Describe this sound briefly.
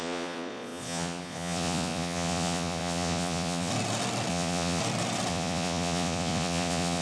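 Multi-engine supercharged V8 modified pulling tractor making a pull at full throttle.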